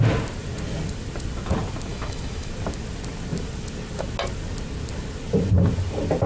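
A teddy bear hamster nibbling broccoli and shuffling in its cage: soft, scattered crackles and small clicks, with a few louder low bumps and rustles near the end.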